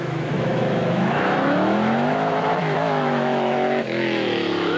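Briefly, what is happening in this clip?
A De Tomaso Pantera's V8 engine revving up and down as the car accelerates and lifts off between pylons on an autocross course. The pitch swings up and back repeatedly.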